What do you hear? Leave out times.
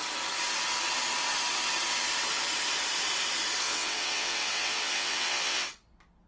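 Sylph Turbo hair dryer switched on, blowing with a steady rush of air and a thin even whine.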